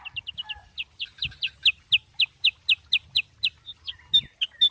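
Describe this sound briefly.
Black-headed bulbul (kutilang sutra) singing long runs of fast, sharp repeated notes.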